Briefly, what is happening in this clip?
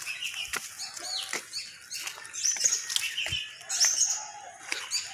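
Birds calling over and over with short, high, sweeping chirps, mixed with a few lower calls and the sharp ticks of footsteps on dry leaves and stones.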